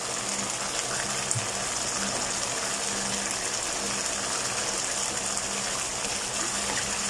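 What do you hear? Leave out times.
Tomato sauce with sautéed onions sizzling and simmering steadily in a pan on a gas burner, with a faint low hum underneath.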